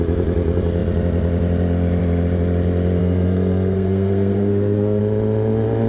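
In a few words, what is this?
motorcycle engine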